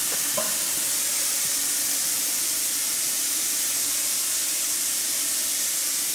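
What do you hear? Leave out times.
Special-effects vapour jet blasting into the airplane cabin set: a loud, steady hiss that does not let up.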